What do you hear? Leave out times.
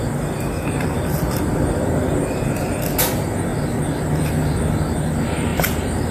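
Knife cutting into wood as the notch of a hand-drill hearth board is trimmed.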